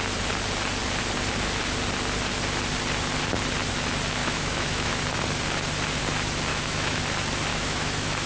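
Steady hiss of an old film soundtrack with a faint low hum and light crackle, and one sharper click a little over a third of the way in.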